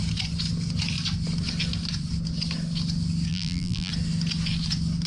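PTFE thread-seal tape pulled off its reel and wound onto the thread of a brass push-fit air connector: a quick, irregular run of small crackles and ticks as the thin tape stretches and unreels. A steady low hum runs underneath.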